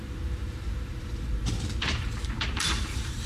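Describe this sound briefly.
Several sharp knocks and clacks.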